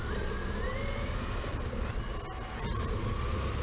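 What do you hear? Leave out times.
Onboard sound of a Traxxas Slash RC truck running on a 4S battery: the electric motor and gears whine up and down in pitch with the throttle, over wind rush and tyre noise on the pavement. The whine backs off and drops away briefly a few times.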